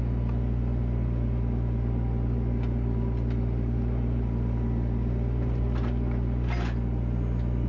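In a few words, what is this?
excavator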